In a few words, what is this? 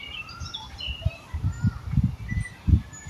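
birds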